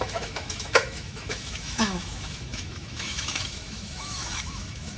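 Grapevine leaves and stems rustling as grape bunches are picked by hand from an overhead vine, with a sharp click about a second in.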